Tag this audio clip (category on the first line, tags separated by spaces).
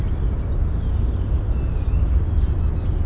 Soundscapes > Urban
birds cemetery distant-traffic field-recording insects morning nature neighborhood summer wind